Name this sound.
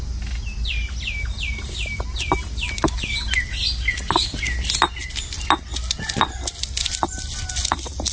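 grinding stone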